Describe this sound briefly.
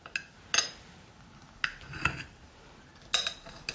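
A metal knife cutting through a baked banana cake, its blade scraping and tapping against the plate in short, irregular strokes.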